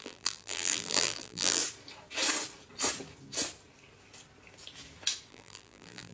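Close-miked eating sounds: wet chewing, lip smacking and the tearing of a large stewed chicken leg pulled apart by gloved hands. A run of sharp crackly bursts comes in the first four seconds, then it goes quieter.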